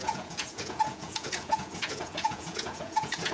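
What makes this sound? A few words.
diesel engine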